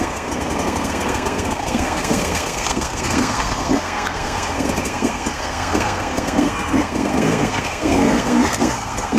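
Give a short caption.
Two-stroke enduro motorcycle engine running under constant throttle changes while ridden through woodland singletrack, heard from the bike's onboard camera.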